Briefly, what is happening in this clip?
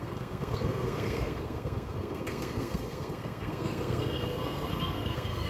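Motorcycle running steadily as it rides along a busy street, amid the noise of other traffic.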